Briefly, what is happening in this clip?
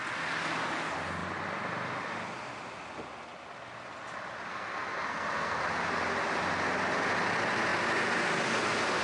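Classic heavy diesel trucks driving past close by, one after another, their engines running loud and swelling as each one passes.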